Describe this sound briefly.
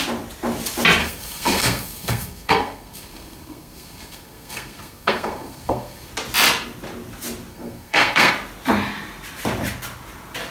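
Scattered sharp knocks and clacks of a long wooden rolling pin and other kitchen things being handled on a glass-topped table. There are about a dozen separate hits.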